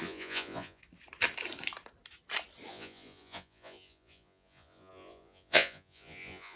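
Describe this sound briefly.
Peel-off lids being torn from small plastic sauce dip pots, with crinkling and tearing, and scattered clicks and knocks of packaging and containers on the table.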